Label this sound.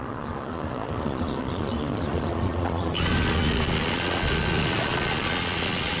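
power drill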